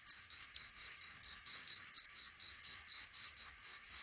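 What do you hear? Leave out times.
Black redstart nestlings begging.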